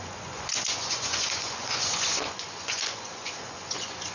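Trading cards being handled and flicked through by hand: a few sharp snaps of card stock with a short rustle in between.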